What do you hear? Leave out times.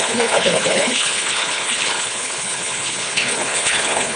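Chopped onions and tomatoes sizzling in hot oil in an aluminium pressure cooker, stirred by hand now and then. A wavering pitched sound comes and goes in the background.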